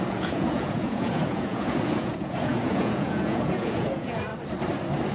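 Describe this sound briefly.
Burning fire poi whooshing as they are swung in circles: a steady rushing noise, with faint voices underneath.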